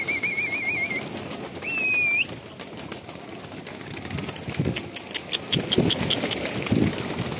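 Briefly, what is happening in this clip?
Domestic pigeons flapping their wings and cooing as they crowd in to feed, hungry.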